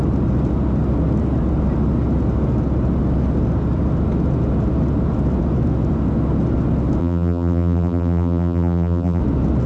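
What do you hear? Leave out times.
Cabin noise of a Boeing 737-700 in flight, heard inside the cabin from a window seat by the wing: a steady, deep rushing drone of its CFM56-7B turbofan engines and the air streaming past the fuselage.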